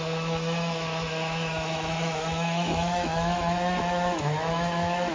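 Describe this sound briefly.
A small engine running steadily.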